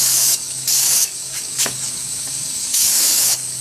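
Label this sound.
spray gun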